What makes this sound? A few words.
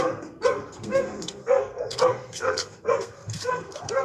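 puppy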